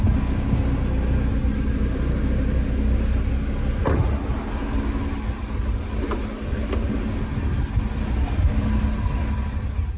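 An Audi RS 3's rear door shut with one solid thump about three and a half seconds in, over a steady low rumble. A few lighter clicks of handling the doors follow.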